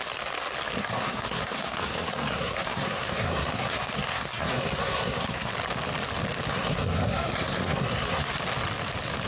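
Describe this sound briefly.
Heavy rain downpour hissing steadily.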